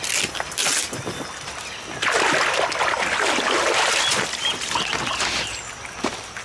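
Water splashing as a cloth is dunked in a river and wrung out: two short splashes in the first second, then a longer spill of water streaming off the cloth from about two seconds in until nearly six.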